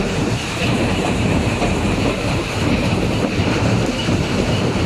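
Narrow-gauge park railway train running along the track, its wheels rumbling steadily on the rails, heard from an open-sided passenger car.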